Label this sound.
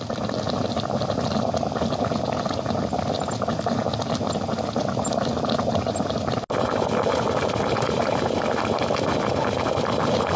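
boiling water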